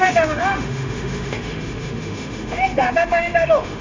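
Scrubbing and scraping against stone paving, many quick rubbing strokes in a row. Two high wavering cries rise over it, one at the very start and a longer one about three seconds in.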